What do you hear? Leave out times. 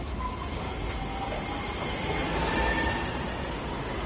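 Hiroshima Electric Railway Green Mover low-floor articulated tram running past close by, a steady rumble of steel wheels on the rails.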